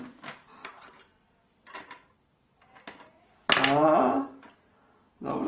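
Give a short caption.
Small plastic bean pieces of a Balance Beans game being set down and moved on the plastic seesaw board.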